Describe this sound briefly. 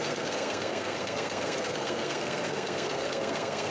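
Tractor-powered rice mill running steadily while milling paddy, a loud, dense, even mechanical din.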